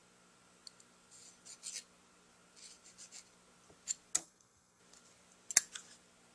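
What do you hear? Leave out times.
Small needle file scraping the tip rail of a saxophone mouthpiece in short runs of quick strokes, reshaping the rail from the outside where it is too thin. A few sharp clicks come from handling the file and mouthpiece.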